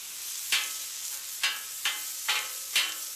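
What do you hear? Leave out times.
Metal spatula chopping and clanking against a steel flat-top griddle while thinly sliced steak sizzles.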